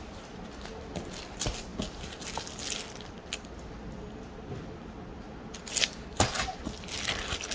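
Clear plastic magazine sleeves crinkling as the magazines are handled, in short scattered rustles that come in two clusters, the second, about five and a half seconds in, the louder.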